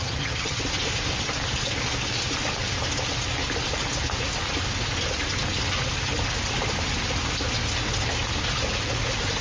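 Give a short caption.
Recorded rain falling steadily: an even hiss with many scattered sharp drop sounds.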